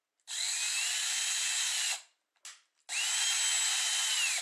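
Small electric screwdriver motor running twice, about a second and a half each time, its whine rising as it spins up, holding steady, then dropping as it stops, while it turns a circuit breaker's terminal clamp screw.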